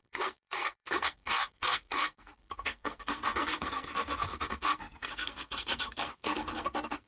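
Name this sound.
hand file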